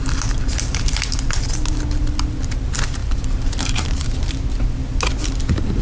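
Hands handling oracle cards and a small card-sized pocket magnifier on a tabletop: faint, irregular clicks and light rustling.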